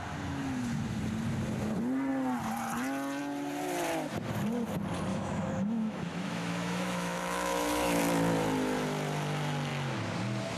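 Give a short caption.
Off-road racing buggies and a trophy truck driven hard on dirt tracks, engines revving up and down in pitch and sweeping past several times.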